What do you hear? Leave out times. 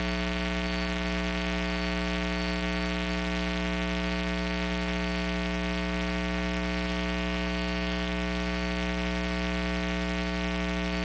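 Steady electrical mains hum, a buzzy drone made of many evenly spaced overtones, with a faint high whine that comes and goes.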